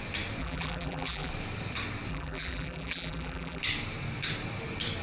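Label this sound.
parrot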